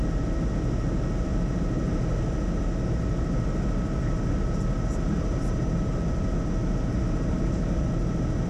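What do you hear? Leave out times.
Helicopter in flight: loud, steady engine and rotor noise with a constant whine running through it.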